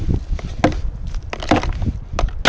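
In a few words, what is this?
felling wedge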